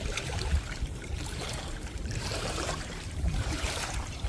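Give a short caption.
Wind buffeting the microphone in uneven gusts, over the steady rush of small waves lapping on a choppy lake.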